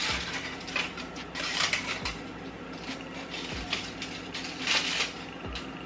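Scattered light clicks and scrapes of kitchen utensils handling baked potatoes while testing whether they are soft, over a steady low hum.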